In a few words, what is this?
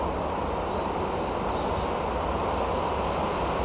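cricket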